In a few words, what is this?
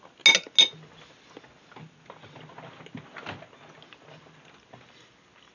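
chewing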